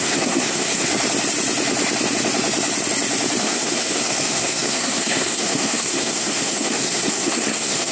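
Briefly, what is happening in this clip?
Wet sandblaster running, its nozzle jet giving a loud, steady hiss of water and abrasive against a steel surface, over a steady machine drone.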